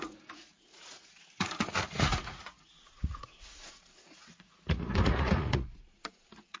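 Drawers and a pull-out pine shelf of a wooden tool-chest kitchen box being slid shut. There are two long scraping rushes, each about a second, with knocks, then sharp clicks near the end.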